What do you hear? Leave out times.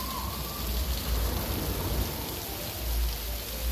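Artificial waterfall pouring and splashing into a pool, a steady rushing hiss.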